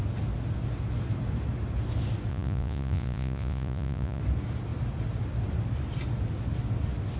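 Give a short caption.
A steady low rumble, with the faint scuffing of a cloth rag now and then as it wipes stain over a wooden guitar body.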